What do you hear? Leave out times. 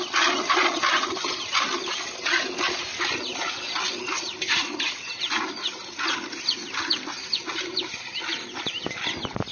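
Cow being milked by hand into a steel pot.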